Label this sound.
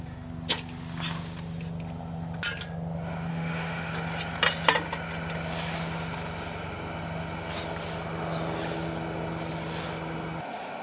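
cookware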